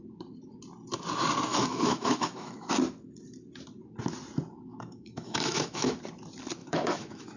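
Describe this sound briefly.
Cardboard shipping box being opened by hand: packing tape torn, flaps pulled open, and packing paper and a plastic bag crinkled and rustled. Scattered sharp knocks and clicks.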